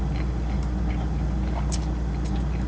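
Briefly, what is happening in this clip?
A man eating ramen noodles: chewing and drawing noodles into his mouth, with a few short wet mouth clicks, over a steady low hum.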